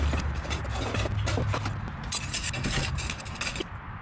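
A hand tool scraping old caulk and debris off the wooden frame of an emptied window opening: a quick run of irregular scrapes and clicks that eases off near the end.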